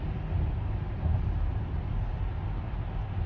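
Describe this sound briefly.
Steady road and engine noise inside a car's cabin at highway speed, a low, even rumble of tyres and wind.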